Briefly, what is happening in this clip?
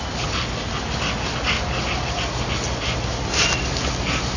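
A large American bully dog panting as it walks on a leash.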